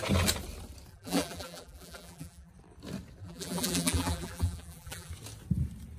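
Plastic bags and trash rustling and crinkling as they are rummaged through by hand, in irregular bursts, loudest near the start and about four seconds in.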